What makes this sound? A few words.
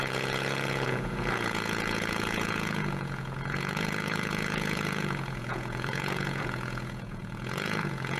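car engine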